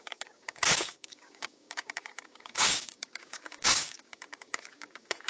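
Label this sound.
screws and casing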